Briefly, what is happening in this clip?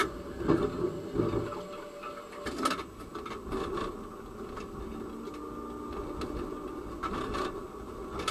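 Rumble and rattle of a tram running on its rails, heard from inside the driver's cab.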